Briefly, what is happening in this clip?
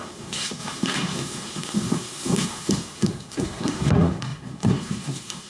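Push broom on a hardwood floor with two puppies scrambling and biting at the broom head: irregular scuffs, paw patter and knocks, with two loud thumps close together late on.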